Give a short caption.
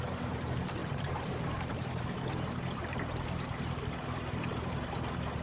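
Water streaming and trickling along the hull of a small aluminum boat as it moves slowly through calm water, with a steady low hum beneath.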